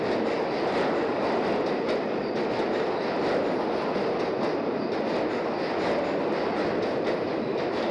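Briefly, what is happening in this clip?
New York City subway train pulling out of an underground station.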